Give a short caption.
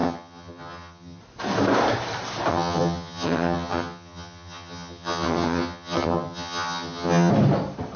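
Rummaging through an open desk drawer: irregular rustling of plastic bags and small knocks of items being moved, in short bursts with pauses between.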